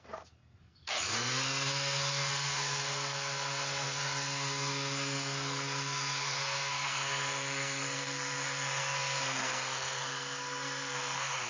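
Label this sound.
string trimmer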